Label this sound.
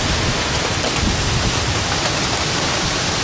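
rain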